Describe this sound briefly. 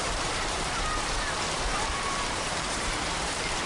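Heavy rain falling steadily and splashing on wet ground.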